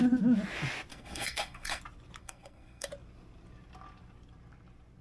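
Drink cans being handled: a brief fizzing hiss, then a few sharp metallic clicks, two close together and one a second or so later.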